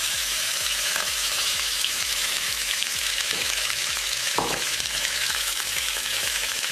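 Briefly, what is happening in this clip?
A marinated, butterflied whole chicken frying in hot olive oil in a frying pan: a steady sizzle that settles in after a brief uneven crackle as the chicken goes into the oil.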